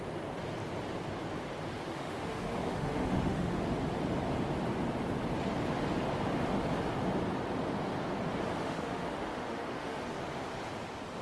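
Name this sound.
ocean waves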